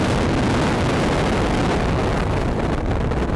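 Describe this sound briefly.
Sport motorcycle heard from on board at speed.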